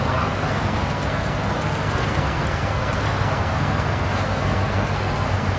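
Steady low hum under an even background noise, with a few faint ticks; no distinct sound from the cats stands out.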